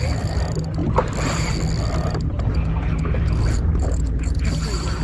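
Fishing reel being cranked to bring in line on a hooked fish: a thin high whir from the gears that stops briefly every second or so between turns, over a steady low hum.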